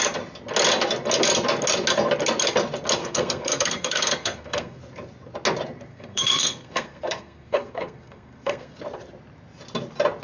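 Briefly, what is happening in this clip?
Hand socket ratchet clicking in rapid runs as a nut is turned.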